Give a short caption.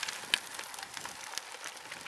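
Bicycle tyres crackling over a gravel and dirt road, a steady stream of small clicks and grit noise.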